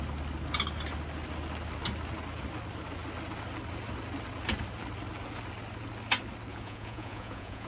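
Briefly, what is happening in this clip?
Clicks, taps and light clatter of cooking gear being handled at a small portable gas stove, over a steady low hum.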